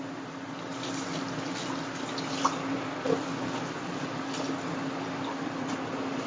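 Batter cooking in a frying pan on a gas hob, a faint sizzle over a steady low hum, with a couple of light clicks.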